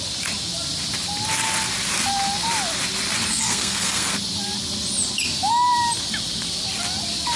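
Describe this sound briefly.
Outdoor forest ambience: scattered short whistled animal calls, some sliding up or down in pitch.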